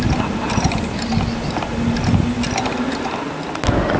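Light, irregular clicking from a homemade ring-magnet wheel motor as it turns, over a steady low hum. A single sharp click comes near the end.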